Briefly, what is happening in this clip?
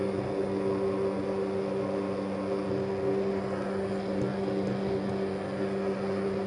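Tefal Powelix ActivFlow Expert 1500 W hand blender motor running steadily at one even pitch while blending strawberries, banana and ice cream into purée in a plastic beaker.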